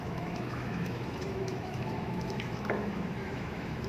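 Fingers mixing wet rice and curry on a plate and chewing: soft wet squishes and a few small clicks, faint, over a low steady hum.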